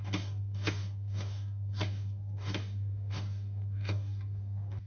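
Kitchen knife dicing an onion on a cutting board: short cuts about two a second, over a steady low hum.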